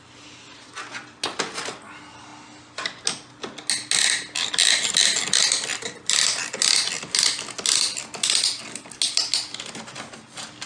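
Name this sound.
metal tools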